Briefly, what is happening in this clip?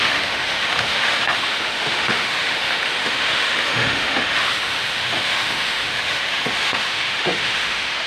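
Meat and vegetables sizzling steadily in a metal wok as they are stir-fried. Occasional sharp knocks and scrapes of the stirring utensil against the wok cut through the sizzle.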